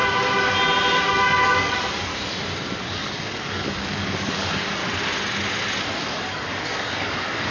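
A vehicle horn held for about two seconds and stopping, then steady traffic and road noise.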